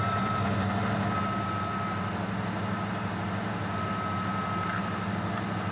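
Ford Ranger 2.9's V6 engine idling steadily, freshly started and still cold, with a faint steady high whine alongside. It gets slightly quieter about one and a half seconds in.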